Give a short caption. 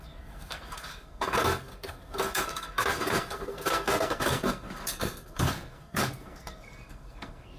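Sheet-metal clanks and rattles from a steel desktop PC case being handled, with its side cover panel fitted back on.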